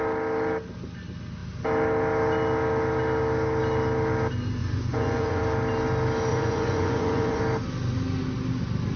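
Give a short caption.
Freight locomotive's multi-chime air horn blowing long blasts.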